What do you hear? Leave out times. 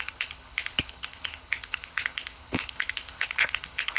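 Keys of a QINIZX 3-key mechanical macro keypad being pressed over and over in quick, irregular runs of sharp clacks. The switches have no added click; what is heard is just each key going down.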